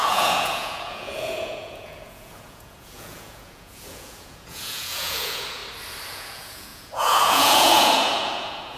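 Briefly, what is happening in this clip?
Karate practitioners doing forceful Goju-ryu kata breathing.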